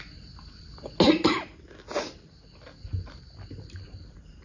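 A person coughing with a mouth full of food: two sharp coughs in quick succession about a second in, then a third, weaker one a moment later.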